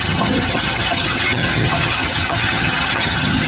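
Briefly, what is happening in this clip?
Pork, chicken and potato adobo sizzling in a pan on a gas stove while a wooden spoon stirs it, with a few sharp clicks of the spoon against the pan.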